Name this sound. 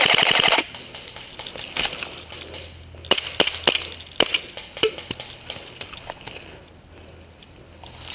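airsoft gun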